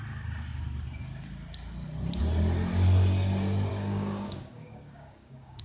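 A motor vehicle's engine passes by, its low hum swelling to its loudest about three seconds in and then fading away.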